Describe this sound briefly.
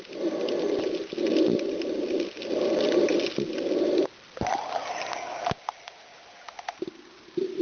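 Muffled underwater sound picked up by a submerged camera: a rushing, rumbling wash of water movement with scattered sharp clicks and rattles.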